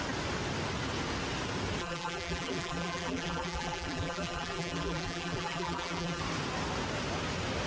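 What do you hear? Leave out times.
Steady rushing noise of an indoor water park pool hall: running and lapping water filling the hall, with faint voices under it.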